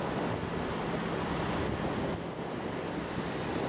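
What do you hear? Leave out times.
Propeller wash from the bulk carrier FEDERAL ELBE churning the water at its stern.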